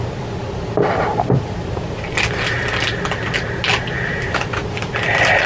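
Small cardboard mystery pin box being handled and opened: two sharp knocks about a second in, then quick clicks and crackling of packaging, with a louder rustle near the end.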